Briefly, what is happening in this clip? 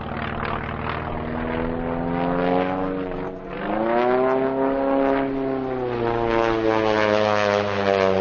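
Electric motor and propeller of a Durafly Brewster Buffalo foam RC model warplane in flight: a propeller buzz whose pitch sweeps up and down several times over a steady rush of air.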